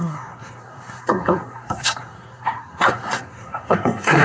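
A wooden door being worked: a run of about eight sharp knocks and clicks at uneven spacing, beginning about a second in, the last a longer rattle as the door comes open.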